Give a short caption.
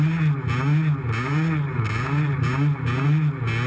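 50 cc two-stroke motorcycle engine under way on a snowy road. Its revs rise and fall over and over.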